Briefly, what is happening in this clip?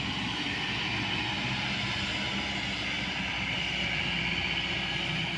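Kobelco SK200-10 hydraulic excavator's diesel engine running steadily as the machine digs and swings, a constant low drone with a steady higher hiss above it.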